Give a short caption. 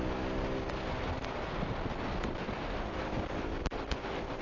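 Motorcycle engine running on the move, buried under heavy wind rushing over the microphone, with a few sharp clicks.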